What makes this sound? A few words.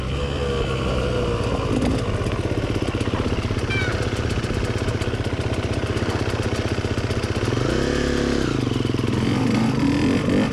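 motorcycle engine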